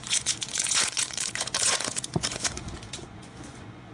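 A Pokémon Generations booster pack's foil wrapper being torn open and crinkled in the hands. The tearing and crinkling crackles for about two and a half seconds, then dies down.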